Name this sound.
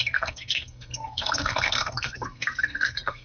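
liquid pouring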